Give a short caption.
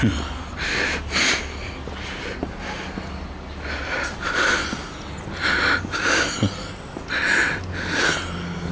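A person breathing close to the microphone while walking, in irregular short puffs, over a low steady rumble.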